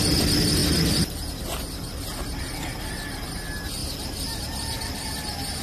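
Steady chirring of crickets. About a second in, the overall sound drops suddenly and the crickets carry on more faintly.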